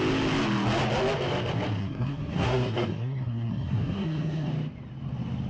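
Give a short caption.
Monster truck engines racing flat out, revving hard with the pitch repeatedly rising and falling.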